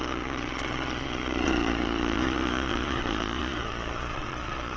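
KTM 350 dirt bike's single-cylinder four-stroke engine running at a steady pace on the trail, growing louder from about one and a half seconds in and easing back a little before four seconds.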